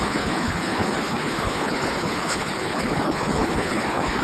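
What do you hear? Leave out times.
Steady rushing of a nearby stream.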